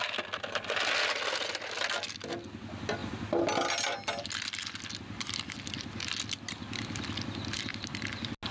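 Ice cubes clinking and rattling as a metal spoon scoops them from a plastic tub and drops them into a bowl of soup, followed by a metal ladle stirring the ice in the bowl. The clatter is busiest in the first half and thins out later.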